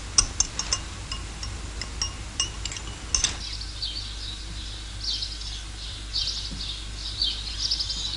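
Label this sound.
birds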